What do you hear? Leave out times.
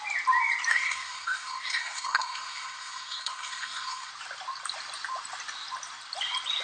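A small mountain stream running and trickling, a steady hiss of water with scattered gurgles.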